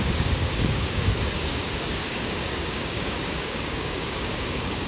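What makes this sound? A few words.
fountain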